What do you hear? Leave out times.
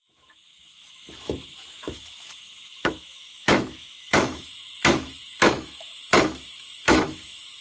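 Bamboo being chopped with a blade.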